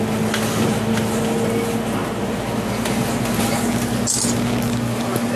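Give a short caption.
Inside a moving double-decker bus.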